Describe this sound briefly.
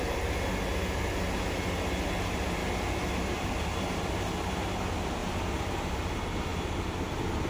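Diesel engines of a line of LiuGong single-drum road rollers running as the machines drive past in convoy: a steady, heavy low rumble.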